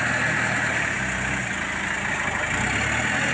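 Backhoe loader's diesel engine running steadily as it drives along a dirt track; its note drops briefly a little past halfway and picks up again.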